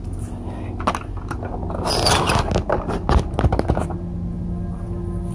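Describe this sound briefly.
Crunching, rustling handling noise with several sharp knocks as a handheld camera is moved about in undergrowth.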